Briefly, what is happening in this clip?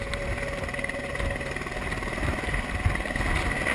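Single-rotor turbine helicopter lifting off and climbing away.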